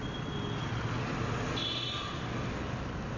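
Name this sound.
traffic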